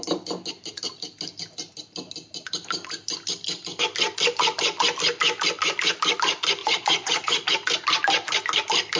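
Metal fork beating raw eggs in a ceramic bowl: quick, even strokes of about five or six a second, the tines clicking against the bowl. The beating grows louder about four seconds in and stops near the end.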